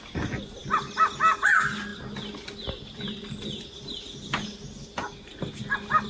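Birds calling: a quick run of about five harsh notes about half a second in, and another run near the end, with faint short falling chirps in between.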